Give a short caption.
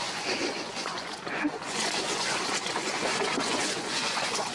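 Outdoor ambience of dry leaves rustling and crackling over a steady hiss.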